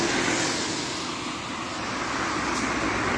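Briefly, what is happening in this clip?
Road traffic passing close by, a steady rushing noise of cars that slowly swells and eases.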